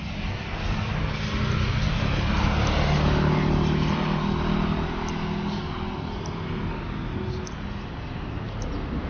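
Street traffic: motor vehicles passing one after another, their engine hum swelling and fading, with one engine speeding up near the end.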